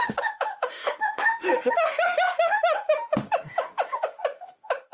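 Two men laughing hard together, a rapid string of pulsed laughs that thins out and dies down near the end.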